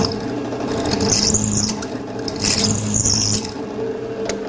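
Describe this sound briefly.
Drill press running with a 1/8-inch bit, boring dowel holes into the mahogany case side.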